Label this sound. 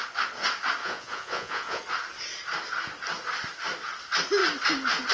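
shaken bowl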